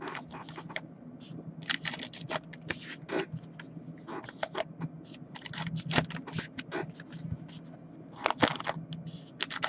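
Sealed foil trading-card packs being pulled from the box and stacked on a table: irregular light clicks, scrapes and crinkles of the wrappers against each other. A faint steady hum runs underneath.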